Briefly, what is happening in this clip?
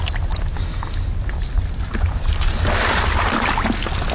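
Hands sloshing and splashing in shallow muddy water.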